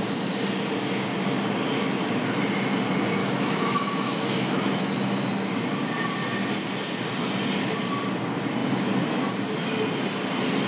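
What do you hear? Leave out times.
R142 subway car running through the tunnel with its steady hum, while the steel wheels squeal against the rails.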